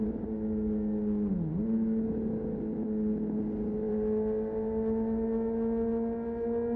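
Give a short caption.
Honda CBR600RR's inline-four engine running under way through an aftermarket Leo Vince exhaust, heard on board.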